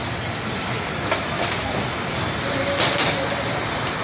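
Steady rumble of highway traffic with heavy vehicles passing, broken by a few short clicks or knocks, the loudest about three seconds in.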